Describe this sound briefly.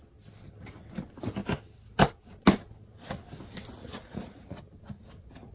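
Cardboard shipping box being opened by hand: flaps pried up and bent back with rustling and irregular sharp cardboard clicks and taps.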